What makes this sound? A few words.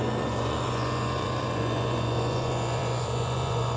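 table saw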